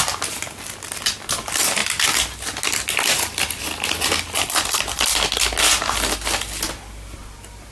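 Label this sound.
anti-static bag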